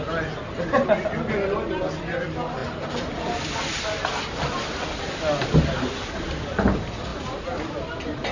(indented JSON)
{
  "title": "langenfeld, wasserskianlage",
  "date": "2008-04-19 10:45:00",
  "description": "mittags an der wasserskianlage, saisoneröffnung, menschen in warteschlange, mtorenbewegung, abgleiten und einsprünge ins wasser\nproject: : resonanzen - neanderland - social ambiences/ listen to the people - in & outdoor nearfield recordings",
  "latitude": "51.11",
  "longitude": "6.91",
  "altitude": "42",
  "timezone": "Europe/Berlin"
}